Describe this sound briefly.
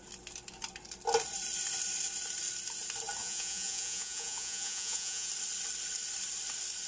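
Sliced onions and carrot strips sizzling in hot oil in a Kobach honeycomb-surface fry pan.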